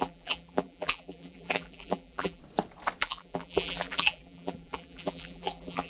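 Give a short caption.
Close-miked chewing of raw beef.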